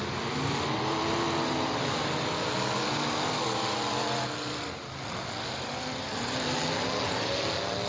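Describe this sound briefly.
Several full-size demolition derby cars racing a figure-8 dirt track, their engines revving, with several pitches rising and falling over one another as the cars accelerate and slow through the turns.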